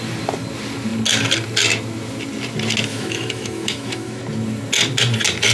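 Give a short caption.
Plastic camera lens cap clicking and clattering on a vinyl floor as a cat paws and chews it.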